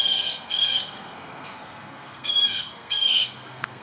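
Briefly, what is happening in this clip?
A bird calling repeatedly.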